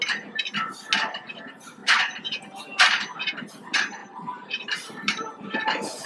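Metal weights and gym equipment clinking and clanking, with sharp knocks about once a second over low gym background noise.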